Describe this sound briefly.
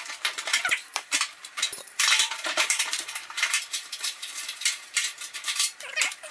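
Wrenches on a return-line fitting threaded into an empty steel fuel tank: rapid, continuous metallic clicking and clinking as the fitting is tightened.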